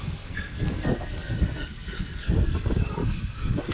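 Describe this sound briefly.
Wind buffeting the camera microphone in irregular gusts.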